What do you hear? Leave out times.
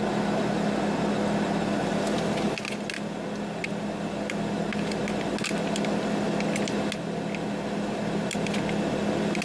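A vehicle engine running with a steady hum.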